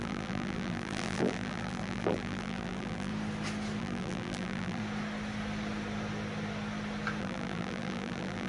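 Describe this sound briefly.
Steady low mechanical hum.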